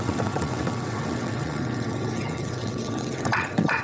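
A steady low hum with faint steady tones above it, broken near the end by two sharp clicks about half a second apart.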